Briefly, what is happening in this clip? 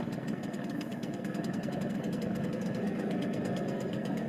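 A small boat's engine running steadily at constant speed, a fast, even chugging.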